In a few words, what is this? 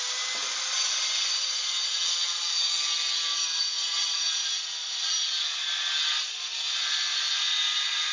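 angle grinder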